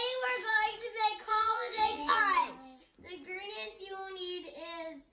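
A young girl singing in a high voice, holding wavering notes, with a sliding downward note about halfway through.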